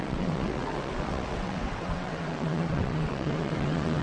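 Steady rush of wind on the camera's microphone, with a low hum that fades in and out underneath.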